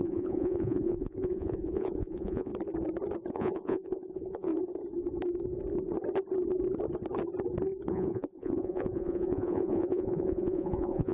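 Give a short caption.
Underwater sound picked up by a submerged camera: a steady low drone with many scattered sharp clicks and crackles over it.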